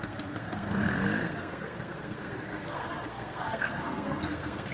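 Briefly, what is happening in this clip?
Motorcycle engines running at low speed alongside a crowd of cyclists, over indistinct chatter of many voices.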